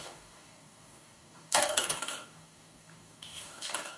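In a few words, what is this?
plastic toy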